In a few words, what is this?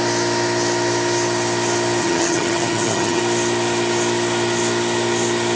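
steam locomotive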